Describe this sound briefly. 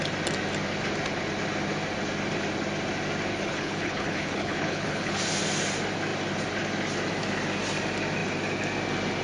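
Steady low hum and rushing water of a Red Sea Max 130D all-in-one reef aquarium's pumps and circulating water.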